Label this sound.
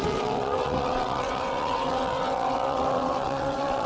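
race car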